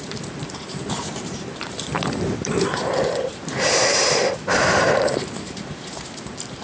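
Two breathy blows on hot kimchi pasta to cool it, about three and a half seconds in, the second one louder, with faint small clicks of utensils in the pasta around them.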